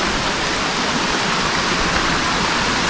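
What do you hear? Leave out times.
Rushing water of a small waterfall or rocky stream: a steady hiss that grows gradually louder, with a couple of brief low bumps in the later part.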